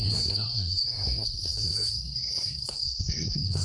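Insects calling steadily in the forest, one high-pitched trill pulsing a few times a second, over a low rumble with a couple of light clicks.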